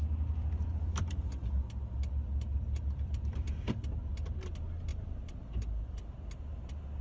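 Steady low rumble of a stopped car idling, heard from inside the cabin, with faint ticks and two sharper clicks, about one second and three and a half seconds in.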